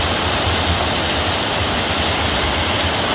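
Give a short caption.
Mountain stream rushing and splashing down a small cascade over rocks: a steady white-water rush with a low rumble underneath.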